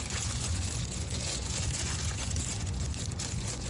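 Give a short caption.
Light crinkling, rustling handling noise with small clicks as salted egg is spooned into a clay mortar of corn salad, over a low steady hum.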